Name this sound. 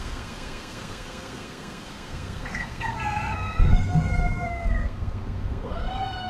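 rooster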